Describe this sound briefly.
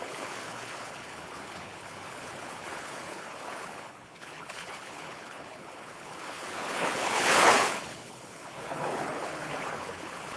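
Ocean waves washing on a shore, with three louder breaks that swell and fade.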